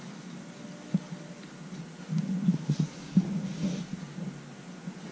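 Scattered light clicks and knocks of metal scope rings and a rifle scope being handled on a Picatinny rail, thickest in the middle, over a low steady hum.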